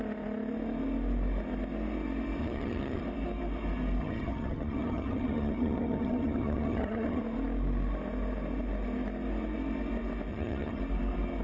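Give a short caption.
Race truck's engine at racing speed, heard from inside the cab, loud throughout.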